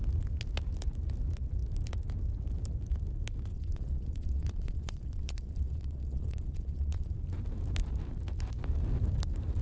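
Fire crackling and popping over a steady low rumble, with sharp pops scattered irregularly.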